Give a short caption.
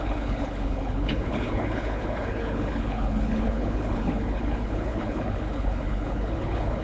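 Heavy diesel engine running steadily.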